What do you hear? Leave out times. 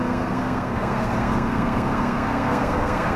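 5.3L Vortec V8 with shorty headers and a Dynomax exhaust, heard from inside the cab under hard acceleration.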